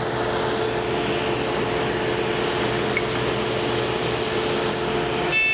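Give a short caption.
Table saw with a dado stack running and cutting the back cheeks of tenons on wooden door rails. It runs at a steady pitch.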